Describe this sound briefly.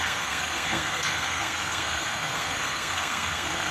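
Grated carrot frying in ghee in a pan, a steady sizzle throughout, with a few sharp clicks now and then.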